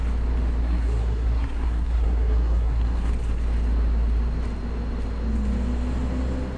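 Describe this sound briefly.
Steady low road rumble and engine hum inside a moving road vehicle's cabin, the hum drifting up and down in pitch as the engine speed changes.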